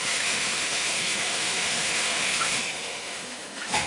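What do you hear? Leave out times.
Water rushing in a bathtub.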